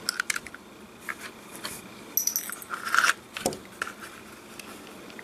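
Plastic holster parts and small screws being handled during disassembly: scattered clicks and taps, with a cluster of metallic clinks and a brief ringing about two and a half seconds in.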